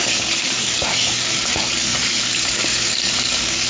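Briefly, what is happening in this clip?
Chicken pieces frying in a cast-iron skillet: a steady sizzle, with a few faint clicks.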